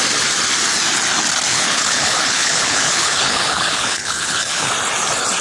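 Wind and heavy rain rushing steadily over a flat roof, starting abruptly and staying loud, around a flooded roof drain clogged with debris.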